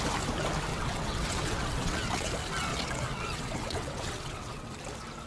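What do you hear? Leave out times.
Outdoor waterside ambience.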